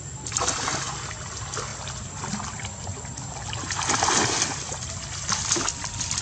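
Water splashing as macaques scuffle and wrestle in shallow muddy water, in bursts about half a second in, around three and a half to four and a half seconds in, and again near the end.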